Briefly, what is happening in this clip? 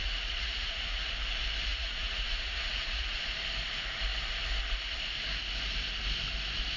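Steady rushing of wind over a skier-carried action camera's microphone during a fast downhill run, with the hiss of skis on groomed snow and a deep buffeting rumble underneath.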